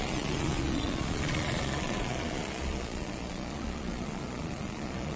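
Toyota Corolla Altis's 1.8-litre four-cylinder petrol engine idling steadily, heard with the bonnet open.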